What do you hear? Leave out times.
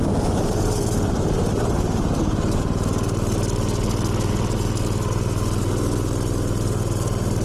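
Mini bike's small engine running steadily under throttle as it is ridden, a continuous drone.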